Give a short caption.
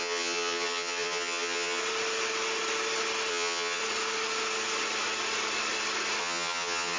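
Countertop blender motor running steadily at a constant pitch, pureeing hot soup until smooth.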